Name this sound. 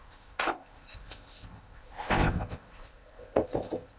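rooster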